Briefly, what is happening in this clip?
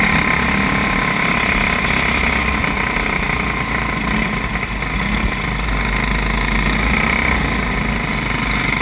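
Racing kart engine running at speed, heard from the kart itself, its pitch rising and falling with the throttle.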